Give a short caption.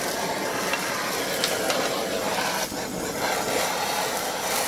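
Handheld gas torches hissing over a steel griddle while cubes of steak, shrimp and onions sizzle and crackle, with a metal spatula scraping the plate now and then.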